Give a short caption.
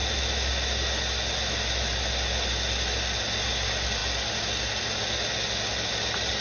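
Heat gun blowing hot air steadily, a hissing rush with a faint high whine from its fan, softening the BGA glue around a laptop graphics chip.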